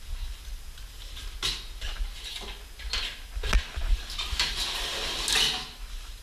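Handling noise of a worker moving about an aluminium stepladder: scattered light clicks and rustles, one sharp click about three and a half seconds in, then a couple of seconds of scraping.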